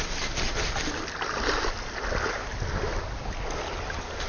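Wind rumbling on a handheld action camera's microphone, over the rushing noise of river water, with a few faint clicks from the camera being handled.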